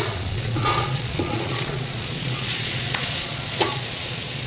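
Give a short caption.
Tempe cubes with sliced onion and chili sizzling in an aluminium wok while a spatula stirs and scrapes through them.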